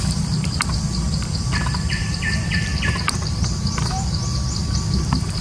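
Outdoor insect and bird sounds: a steady pulsing insect buzz, with a bird calling a short series of about five repeated notes around two seconds in. Two sharp clicks come about one second and about three seconds in, the second being the loudest moment.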